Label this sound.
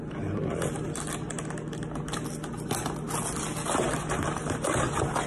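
snack packaging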